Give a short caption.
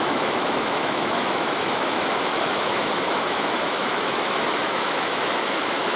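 Ocean surf breaking and washing up the beach, heard as a steady rushing noise with no separate wave crashes standing out.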